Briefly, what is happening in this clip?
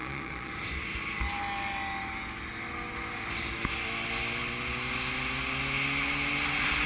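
Motorcycle engine running under way, its pitch sliding up and down with throttle and gear changes, under heavy wind rush on the microphone.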